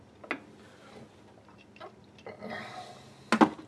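A few light clicks and a sharper knock near the end as tools and a can of cutting fluid are handled at a metal lathe that is not running.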